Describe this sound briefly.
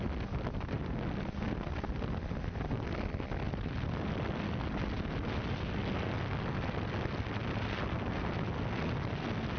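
Quadcopter motors and propellers humming steadily, with wind buffeting the microphone.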